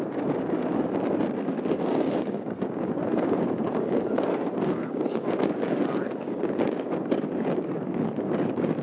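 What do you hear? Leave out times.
Wind buffeting the microphone: a steady, dense rumble with constant crackling flutter.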